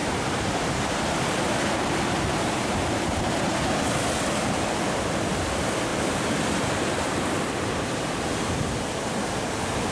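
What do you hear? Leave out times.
Sea surf breaking and washing over a rocky boulder shore: a steady rush of foaming water that swells a few times as waves break.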